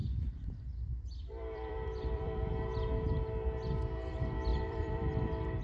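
Norfolk Southern locomotive air horn sounding one long blast of several notes together, starting about a second in, as the train approaches. Birds chirp repeatedly over a low rumble.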